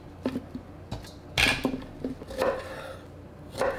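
Kitchen clatter on a wooden cutting board: a few sharp knocks and clinks of a knife and utensils on the wood, the loudest about one and a half seconds in.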